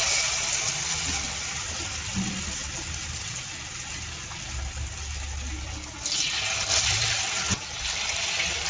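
Batter-coated wheat-flour mini samosas sizzling as they hit hot oil for deep-frying. The sizzle starts suddenly, stays steady, and swells again about six seconds in as more pieces go into the oil.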